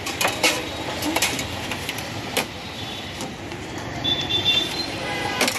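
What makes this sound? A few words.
street traffic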